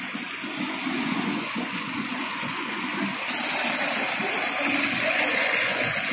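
Street traffic noise in a jammed road: a low rumble of idling vehicles under a steady hiss. About halfway a louder, brighter hiss cuts in suddenly and holds.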